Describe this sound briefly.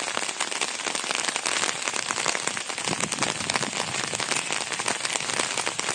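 Steady rain falling, a dense even patter of drops hitting surfaces, with a few soft low thumps here and there.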